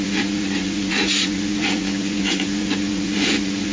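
A pen drawing on a card: several short, faint scratching strokes, each lasting a fraction of a second and coming irregularly about every half second. A steady low hum runs underneath.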